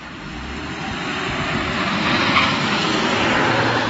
Soundscapes > Urban
Car passing by 8
car, city, driving, tyres